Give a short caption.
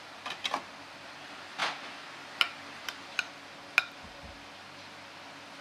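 A ceramic soup spoon clinking and tapping against a ceramic ramen bowl as it dips into the broth.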